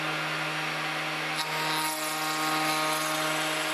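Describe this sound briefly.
Table-mounted router running with a steady high whine while a wooden bench leg is fed past the bit, the cutting noise swelling and easing as the wood is pushed through.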